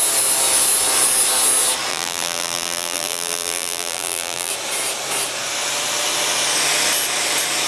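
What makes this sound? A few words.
angle grinder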